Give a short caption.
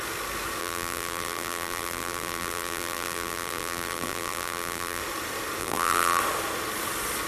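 Steady, even hiss of room noise during a pause in pipe smoking.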